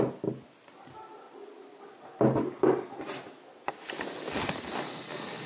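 Knocks and clicks of a glass perfume bottle being handled and set down on a wooden tabletop, the sharpest pair about two and a half seconds in, followed by a couple of seconds of scraping and rustling.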